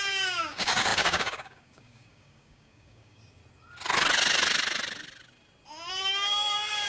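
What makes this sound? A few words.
child crying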